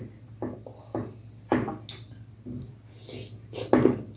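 Eating sounds close to the microphone: a wooden spoon scraping and knocking in a glass bowl, with wet mouth noises, heard as a string of short separate clicks and smacks.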